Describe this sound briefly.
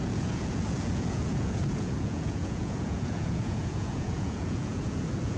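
Rough sea breaking over a rocky shore and washing across the rock shelf in a steady, unbroken surge of surf.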